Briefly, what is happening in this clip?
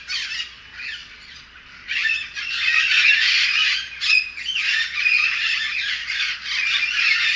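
Puerto Rican parrots squawking, harsh calls overlapping into a continuous chatter.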